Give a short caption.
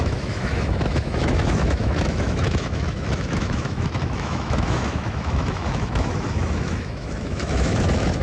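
Indistinct voices over a loud, steady low rumble.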